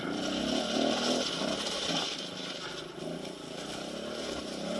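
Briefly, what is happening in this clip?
Kawasaki KLX110 pit bike's small single-cylinder four-stroke engine revving as it is ridden down a dirt track, its pitch rising and falling again and again.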